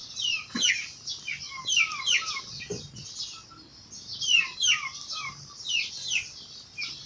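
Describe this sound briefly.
Animal calls: many short, high chirps all through.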